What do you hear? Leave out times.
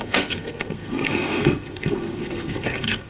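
Metal clinks and clicks of aluminium valve shields and valves being pulled off and out of their sockets in a vintage valve radio chassis.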